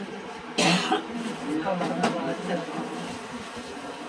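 A single sharp cough about a second in, over faint murmur of voices.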